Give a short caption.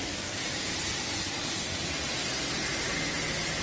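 Steady road traffic noise from the street: a continuous rushing hiss with a low hum underneath.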